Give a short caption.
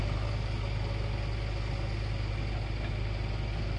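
JCB 3DX backhoe loader's diesel engine running steadily with a deep, constant drone as the machine works its backhoe arm in mud.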